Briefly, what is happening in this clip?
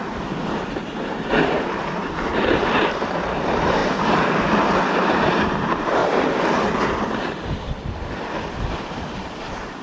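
Skis hissing and scraping over groomed snow during a downhill run, mixed with wind rushing across the microphone.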